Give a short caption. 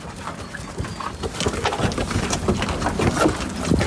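Puppies' paws and people's footsteps tapping and crunching on an icy wooden deck and crusted snow.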